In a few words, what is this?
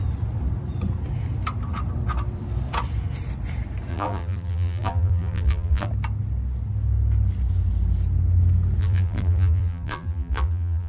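socket wrench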